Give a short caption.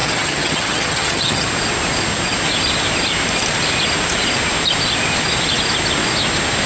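Rural outdoor ambience: frequent short high-pitched chirps over a steady hiss and a constant thin high tone.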